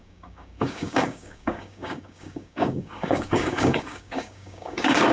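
A stapled-shut gift bag being worked open by hand: irregular crinkling and rustling with short sharp clicks as the top is pulled apart, starting about half a second in and loudest near the end.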